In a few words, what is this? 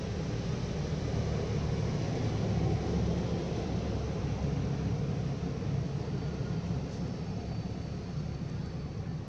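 rumble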